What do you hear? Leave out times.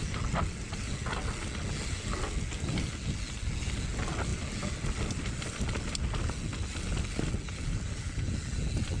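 Wind buffeting the microphone and a bicycle rattling on a fast descent over rough ground, with scattered clicks and knocks.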